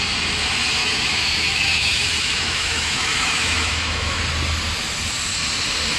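Continuous UV food sterilizer conveyor machine running: a steady hiss with a low hum underneath.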